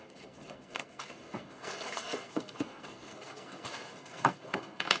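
Sleeved trading cards being shuffled and handled, with light clicks and taps of cards on a playmat, a stretch of rustling shuffling about two seconds in and a few sharper card taps near the end.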